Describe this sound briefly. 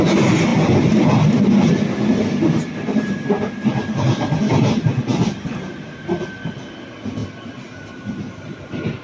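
Inside a London Underground Jubilee Line 1996 Stock carriage on the move: the wheels rumble and click on the rails.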